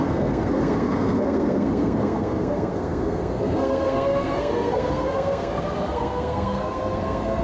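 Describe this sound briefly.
Southeastern electric multiple-unit trains running on the tracks by the platform.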